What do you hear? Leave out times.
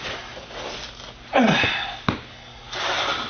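Scattered clicks and rustling of hand tools working on a truck starter's wiring from underneath, over a steady low hum.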